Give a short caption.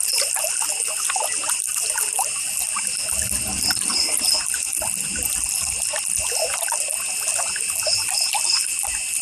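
Ballpoint pen scratching across paper in many small strokes.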